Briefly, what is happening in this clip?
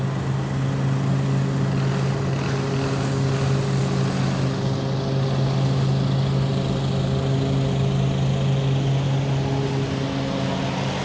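Small petrol engine of landscaping equipment running steadily at a constant pitch, its level rising and falling a little as it is worked.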